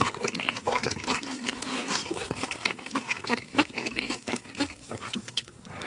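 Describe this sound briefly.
Slurping and chewing a mouthful of black-bean instant noodles (Chapagetti) wrapped in spicy kimchi: wet, smacking mouth sounds with several louder slurps.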